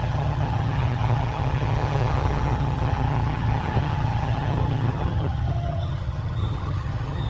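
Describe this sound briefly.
Road noise from a moving battery e-rickshaw (toto): a steady low rumble with a thin electric-motor whine.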